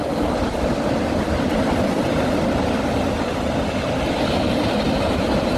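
Steady wash and low rumble of small waves breaking on a sandy beach.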